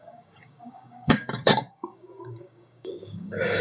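Cut-glass soup bowl clinking as it is set down: a few sharp clinks with a short ring, about one and a half seconds in. Near the end a loud burp begins.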